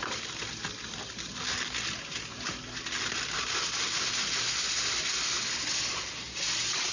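Aluminium foil being pulled off its roll and handled, crinkling and rustling, with a louder sharp crackle about six and a half seconds in.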